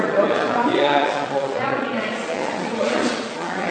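Indistinct conversation of several people talking at once in a large room.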